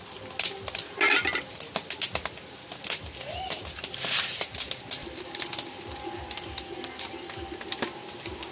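Irregular light crackles and pops from a wood fire burning under large cooking pots, with a louder rustle about a second in and a brief rising chirp about three and a half seconds in.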